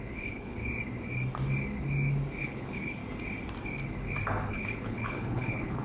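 Cricket chirping steadily, short even chirps about two and a half times a second, stopping near the end, with a couple of faint clicks of plastic handling.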